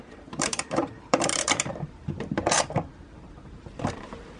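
Hand ratchet driving in a screen-mounting bolt: irregular bursts of ratchet clicking through the first three seconds, then a single click about four seconds in.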